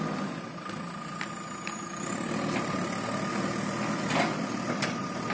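JCB backhoe loader's diesel engine running steadily at low revs, with a thin, steady high whine over it.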